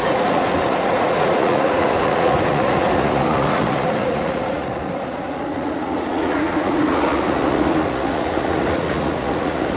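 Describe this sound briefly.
Keihan electric train running along an underground station platform.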